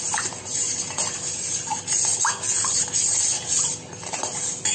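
Steel spoon stirring a liquid drink mixture in a stainless steel bowl, clinking and scraping against the sides in irregular strokes with short ringing pings.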